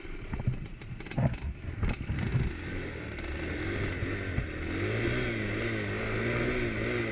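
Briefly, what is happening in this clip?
Off-road trail motorcycle engine revving up and down on rough ground, with several sharp knocks and clatter from the bike.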